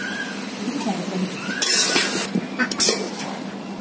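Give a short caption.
Metal spatula scraping and stirring salted taro stems in a metal wok in four short strokes.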